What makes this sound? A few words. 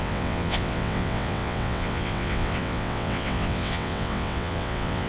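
ambient noise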